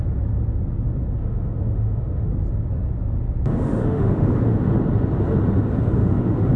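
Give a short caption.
Steady road and engine rumble of a car travelling at highway speed, heard inside the moving vehicle.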